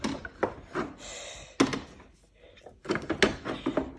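Dolls and plastic dollhouse pieces being handled: light clicks and knocks against the dollhouse, a brief rub about a second in, a sharp knock near the middle and a quick run of taps near the end as a doll is set into its toy bed.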